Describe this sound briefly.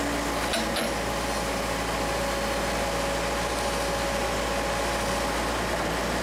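Case backhoe's diesel engine running steadily while the hoe bucket pushes a corrugated plastic pipe into place, with a whine on top that breaks off and returns several times.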